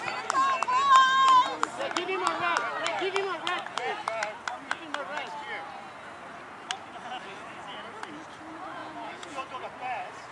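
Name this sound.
referee whistle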